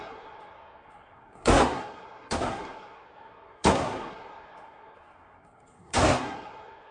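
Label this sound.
pistol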